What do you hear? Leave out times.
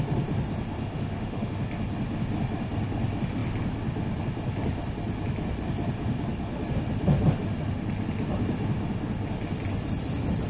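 Passenger train running through a station yard, heard inside the carriage: wheels clattering fast over rail joints and points over a steady rumble.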